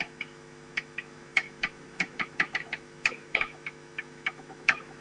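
Chalk clicking and tapping on a blackboard while a word is written in capital letters: a faint, irregular string of short, sharp ticks, about two or three a second.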